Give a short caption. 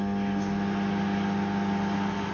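Black Beauty microwave oven running on high power.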